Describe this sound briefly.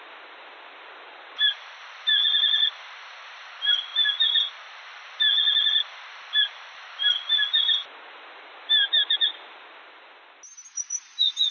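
Small sparrowhawk (Accipiter nanus) calling: short, rapid runs of three to six sharp notes, about a dozen runs, over field-recording hiss.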